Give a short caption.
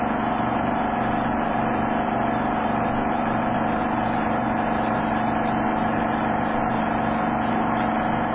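A steady mechanical whirr with a low hum, even in level throughout.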